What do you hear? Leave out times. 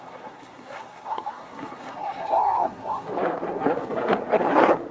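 Gusty wind buffeting the microphone, with small waves lapping and indistinct voices.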